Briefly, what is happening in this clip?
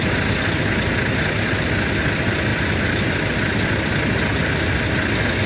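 Diesel truck idling steadily.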